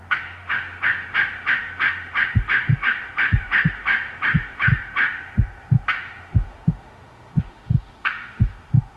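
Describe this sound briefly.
Wild turkeys gobbling again and again, several gobbles at a time, some running together into long rattling strings.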